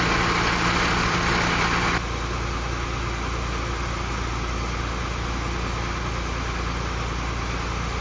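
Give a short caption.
Parked fire trucks' diesel engines idling, a steady low rumble with a hum.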